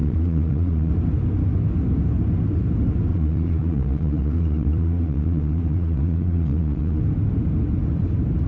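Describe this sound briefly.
Boeing 787-8 jet engines spooling up to takeoff thrust, heard from inside the cabin.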